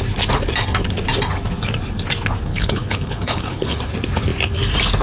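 Chewing a mouthful of food: irregular short clicks from the mouth.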